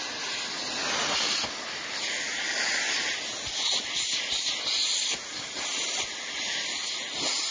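Strong vacuum suction pulling air through a Sapphire Scientific upholstery tool's head against mattress fabric: a loud steady hiss that swells and dips every second or so.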